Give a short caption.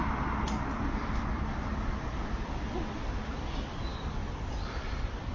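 Road traffic noise.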